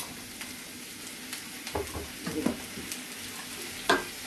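Sliced onions sizzling in sesame oil in a stainless steel pan, with a metal spoon stirring and scraping against the pan. There are scattered clicks of the spoon on the metal, and a sharper clink about four seconds in.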